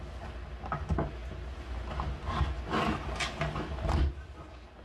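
MSI GF65 Thin laptop's plastic case being handled and turned on a wooden desk: it rubs and scrapes across the desktop, with scattered sharp clicks and knocks, the loudest just after four seconds in.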